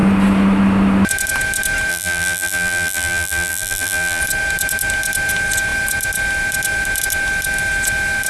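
Kitchen knife slicing green capsicum on a plastic cutting board: quick, irregular clicks of the blade meeting the board, starting about a second in.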